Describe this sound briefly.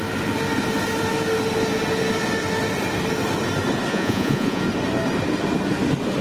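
Union Pacific mixed freight cars rolling slowly past close by: a steady rumble and clatter of wheels on rail, with thin, steady high squeals from the wheels as the train slows.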